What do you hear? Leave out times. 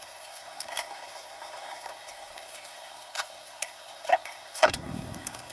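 Hand tools and steel parts being handled: the clicks and clinks of a plastic socket-set case, steel sockets and a ratchet, with several heavier knocks of metal parts being set down or moved.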